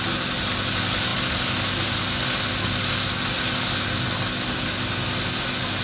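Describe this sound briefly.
Beef and long green onions sizzling steadily in a hot frying pan as they are stir-fried, turned over with tongs.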